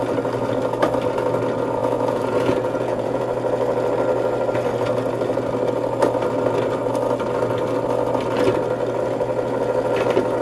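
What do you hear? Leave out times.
Clarke benchtop drill press running steadily while drilling out a stainless steel pivot bushing set in a G10 handle scale, with a few light clicks from the bit.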